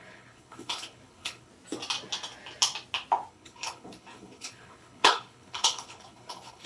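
Irregular small plastic clicks and taps as hands work the cap of a travel-size plastic bottle, with one sharper click about three quarters of the way through.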